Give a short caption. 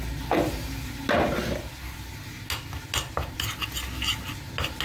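A spoon stirs and clinks against a ceramic bowl of cornflour, a run of sharp taps and scrapes.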